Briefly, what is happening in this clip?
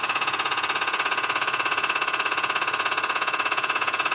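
CR966 common rail injector test bench running an injector test: the injector fires with a rapid, even mechanical ticking over the steady hum of the bench's pump.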